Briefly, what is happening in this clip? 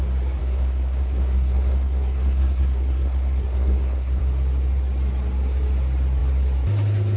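Twin Mercury outboard motors running under way.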